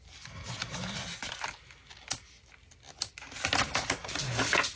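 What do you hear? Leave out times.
Paper pages being cut and torn out of a hardback book and handled, with rustling and crisp crackles.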